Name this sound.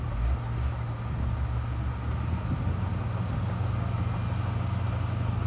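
diesel engine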